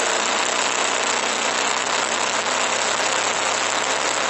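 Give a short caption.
Motorcycle engine running while the bike is ridden, mixed with wind noise rushing over the bike-mounted microphone.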